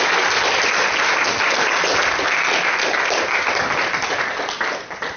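Lecture audience applauding, a dense patter of many hands clapping that slowly thins and then cuts off abruptly near the end.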